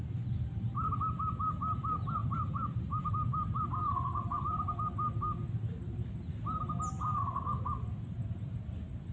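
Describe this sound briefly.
Zebra dove cooing.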